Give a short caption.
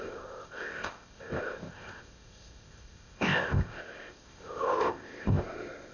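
A man panting hard while doing burpees, with thuds as he drops to the floor and lands from the jumps.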